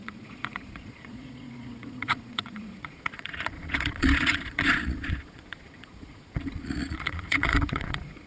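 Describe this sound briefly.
Water noise heard through an underwater camera housing.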